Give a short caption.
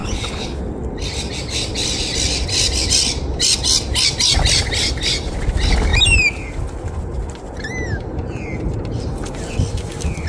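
Mixed flock of corellas, pigeons and green parrots at a seed feeder.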